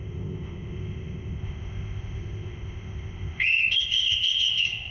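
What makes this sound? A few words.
orange-headed thrush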